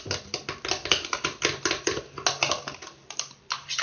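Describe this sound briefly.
Quick, irregular clicking and tapping as liquid starch and foam hand soap are mixed together in a container to make slime, in runs with short pauses.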